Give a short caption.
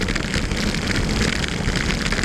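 Salomon cross-country skis hissing and scraping steadily over groomed snow on a fast downhill glide, mixed with air rushing past the microphone.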